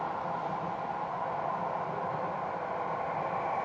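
Jakarta MRT electric train pulling into an elevated station platform: a steady, even running noise with no sudden sounds.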